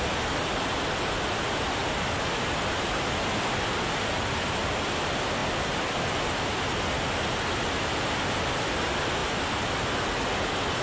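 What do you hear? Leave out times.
Steady, loud rushing noise of an RC turbine jet in flight, heard from a camera mounted on the model: air rushing over the airframe mixed with the turbine's exhaust. It stays even throughout, with no distinct whine.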